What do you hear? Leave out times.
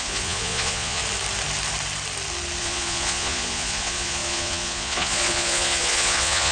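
Vegetables sizzling in hot oil in a stainless steel wok, with a steady hiss. A spatula stirs them and clicks against the pan.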